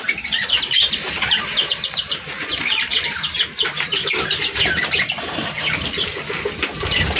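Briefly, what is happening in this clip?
Caged small pet birds, zebra finches and lovebirds, chirping and chattering continuously in high, rapid calls.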